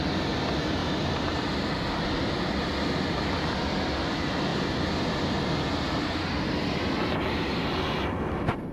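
Steady rushing and rumbling airflow noise inside a glider's cockpit during an aerotow climb. A sharp knock comes near the end, and the rushing briefly thins.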